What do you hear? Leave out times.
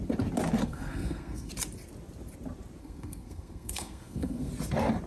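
Light handling noises with a few sharp plastic clicks, from hands pressing adhesive cable-tie mounts into place inside a motorhome's toilet-cassette compartment.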